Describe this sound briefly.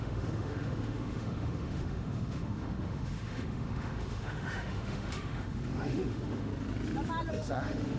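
Busy market food-stall ambience: several people talking indistinctly, with clear bits of voice now and then, over a steady low rumble.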